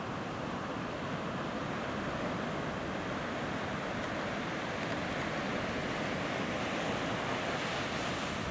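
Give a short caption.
Ocean surf breaking.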